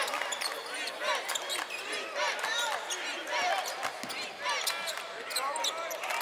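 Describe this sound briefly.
Live basketball game sound in a gym: a basketball bouncing on a hardwood court, with players and spectators talking and calling out in the hall.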